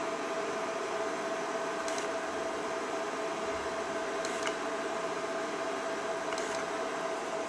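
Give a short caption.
Laser coding machine humming steadily, its cooling fans running with a steady tone over the hiss, while it marks code lines at each press of the foot pedal.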